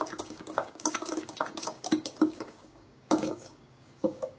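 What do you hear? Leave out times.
Steel spoon beating instant coffee, sugar and a little water into a thick paste in a ceramic mug, with quick, regular clinking strokes against the mug.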